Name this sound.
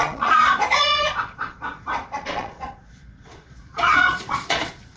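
chicken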